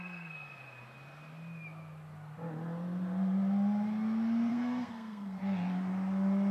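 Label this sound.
car engine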